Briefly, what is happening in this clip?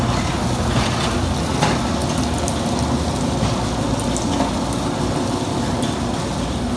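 Manual pallet jack rolling a loaded pallet of plastic crates and boxes across a concrete floor: a steady rumble and rattle from the wheels and load with a few light clicks, easing off slightly as it moves away, over a steady background hum.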